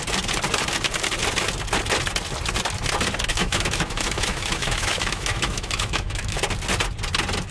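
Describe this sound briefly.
Hail and heavy rain pelting the car's roof and windshield, heard from inside the car: a loud, dense, unbroken clatter of many small hits.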